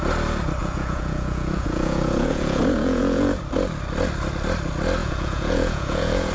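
A 2012 Honda CRF250R's single-cylinder four-stroke engine running as the dirt bike is ridden along a trail, its note rising and falling with the throttle. It gets a little louder about one and a half seconds in.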